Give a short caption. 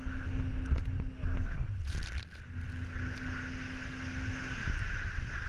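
Jet ski engine running hard with rushing water and wind on the microphone.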